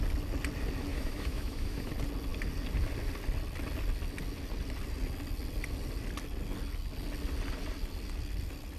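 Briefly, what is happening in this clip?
Intense Recluse mountain bike ridden down a dirt singletrack: steady wind rumble on the microphone and tyre noise, with scattered sharp clicks and rattles from the bike over the rough trail.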